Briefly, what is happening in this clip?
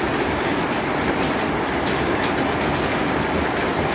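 A steady rushing background noise throughout, with occasional faint clicks and smacks of someone eating a stew by hand.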